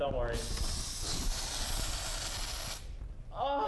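An aerosol can of silly string spraying in one steady hiss of about two and a half seconds.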